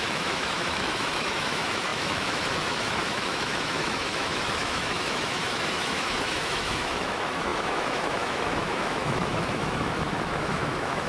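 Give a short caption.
Heavy rain falling steadily on a wet paved street, a constant hiss.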